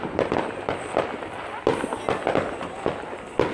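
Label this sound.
fireworks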